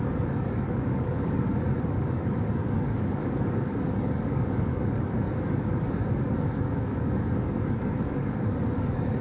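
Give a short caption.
Jet airliner cabin noise in flight, heard at a window seat beside the wing-mounted turbofan: a constant, unchanging rush of engine and airflow, with a faint steady hum running underneath.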